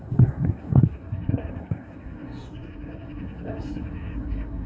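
Gulls calling a few times, short falling cries, over a faint steady background. Three heavy dull thumps come in the first second and are the loudest sounds.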